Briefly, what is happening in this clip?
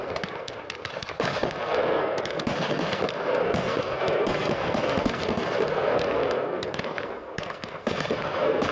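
Weco Power Tec PRO 300.1 fireworks compound cake firing without pause: a rapid, dense stream of shots and small aerial bursts.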